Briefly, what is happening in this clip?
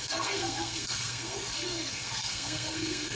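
Chicken, potatoes and carrots sizzling in oil in a wok while a metal spatula stirs them.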